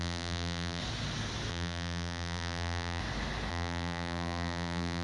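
Articulated city bus driving past close by: its engine running steadily under the hiss of tyres on a wet, slushy road, getting louder right at the start.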